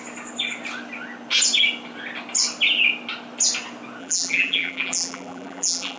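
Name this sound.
bird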